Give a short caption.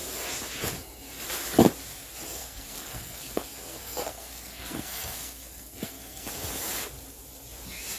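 Intermittent rustling and soft handling noises of a plastic bag and a cushion being worked into its cover.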